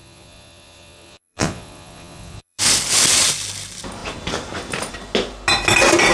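Kitchen clatter of a table knife against a glass jam jar and crockery: one sharp clink about one and a half seconds in, then a run of clinks and scrapes, loudest near the end.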